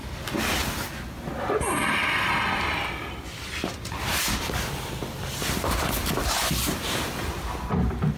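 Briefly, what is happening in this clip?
Scattered handling noises.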